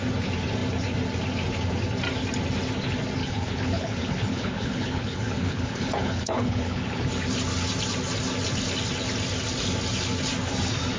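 Kitchen sounds over a steady low hum and hiss. A sharp metallic knock comes about six seconds in as a stainless steel mixing bowl is set down on a steel counter. Then a water tap runs for about four seconds.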